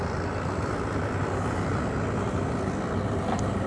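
Mercury 250 Pro XS outboard motor idling steadily, a low, even hum, as the boat pulls slowly away.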